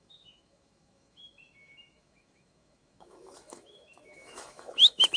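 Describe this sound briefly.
Small songbirds chirping from the trees in short, high calls.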